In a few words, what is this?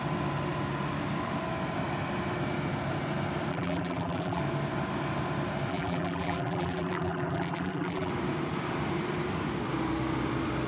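telehandler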